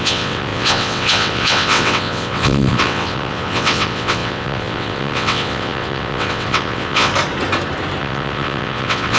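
Nail clipper snipping toenails: a series of short, sharp clicks at irregular intervals over a steady low hum, with one heavier thump about two and a half seconds in.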